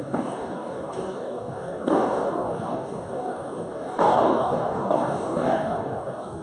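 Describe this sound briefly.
Padel rally.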